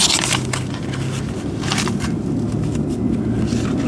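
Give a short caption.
Sheets of paper rustling as a stack of pages is handled and turned, in short irregular spells, over a steady low background hum.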